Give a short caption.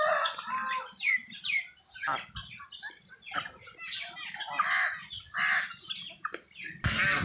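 A mixed flock of free-range poultry calling: white ducks and chickens giving a string of short calls and clucks.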